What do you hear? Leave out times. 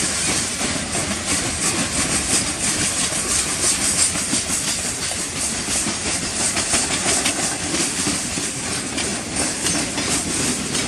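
Loaded coal hopper cars of a freight train rolling past at steady speed. The steel wheels rumble and clack continuously on the rails.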